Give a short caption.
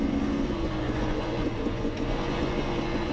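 2016 KTM 300 XC-W two-stroke dirt bike engine running under load while riding.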